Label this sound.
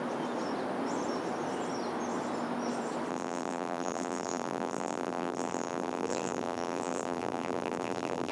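outdoor ambience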